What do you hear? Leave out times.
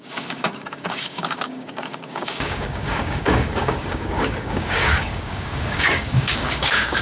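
Hands working at the plastic body panels and fasteners under a Honda PCX 125 scooter: irregular plastic clicks and knocks.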